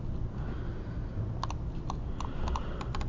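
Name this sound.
computer mouse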